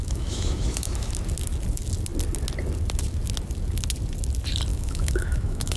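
Crackling campfire: irregular sharp pops and crackles over a steady low rumble, with a few soft close-up noises near the microphone.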